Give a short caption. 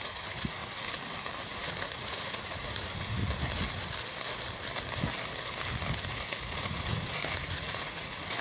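Steak sizzling steadily on a grate set directly over a chimney starter of blazing lump charcoal, a constant hiss with faint crackles.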